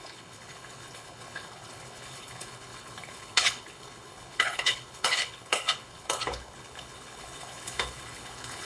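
Onion and sliced peppers frying in a pan with a steady sizzle. A metal spoon clinks and scrapes sharply on a plate several times around the middle as chopped tomato is pushed into the pan.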